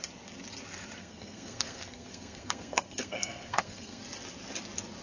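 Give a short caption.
Scattered clicks, scrapes and rustles of a knife and hands working on a sambar stag carcass, separating the head at the neck joint.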